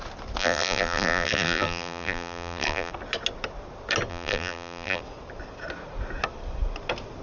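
A steel pry bar clicking and tapping irregularly against metal parts around the engine's belt pulleys as a new belt is levered into place. The two loudest clinks come about three and four seconds in.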